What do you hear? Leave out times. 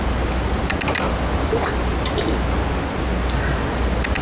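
Light clicks and taps of small tablets and plastic bottles being handled on a desk.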